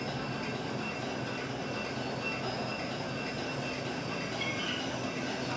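SESPL 500 tissue napkin making machine running steadily: a dense, unbroken mechanical clatter with steady high whines over it.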